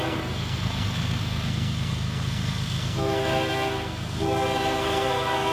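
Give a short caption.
CSX GE ES40DC freight locomotive sounding its air horn on approach.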